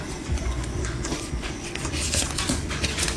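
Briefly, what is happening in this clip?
Tarot cards being shuffled by hand: a string of crisp, irregular clicks and taps.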